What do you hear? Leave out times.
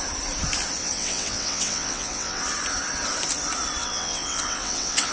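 Crows cawing in repeated faint bursts, over a steady high-pitched whine.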